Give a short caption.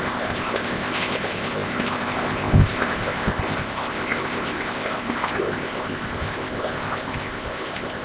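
Steady outdoor rushing noise of water.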